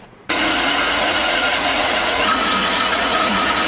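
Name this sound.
band saw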